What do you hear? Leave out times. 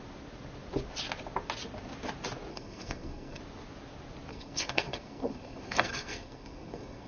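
Stiff scrapbook pages being turned by hand: paper rustling and flapping in several short spells, with light taps as the pages settle.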